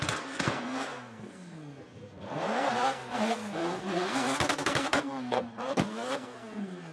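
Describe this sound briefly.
Drift car engine revving hard and dropping back over and over.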